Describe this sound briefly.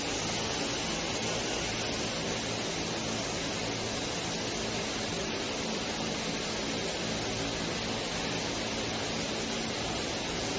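Ceiling-tile roller coating line running: a loud, even rushing noise with a faint steady low hum underneath.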